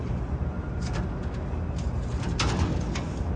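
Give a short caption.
Scattered metallic clicks and knocks of a key working the latch of a transit bus's lower side access panel.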